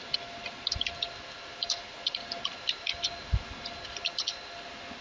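Computer keyboard typing: irregular key clicks in quick runs, stopping about four and a half seconds in.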